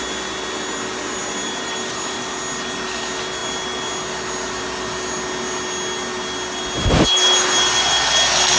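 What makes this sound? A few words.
vacuum cleaner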